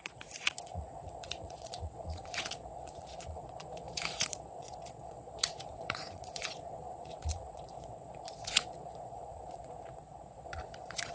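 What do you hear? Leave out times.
Hands working a plastic toy palette, prying coloured pieces out of its compartments and dropping them onto slime: irregular sharp plastic clicks and taps.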